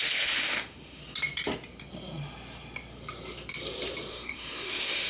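Tableware clattering briefly, then two single clinks, then a spoon scraping jelly out of a jelly jar.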